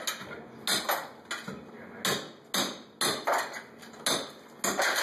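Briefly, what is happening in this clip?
Claw hammer striking porcelain wall tile and breaking it off.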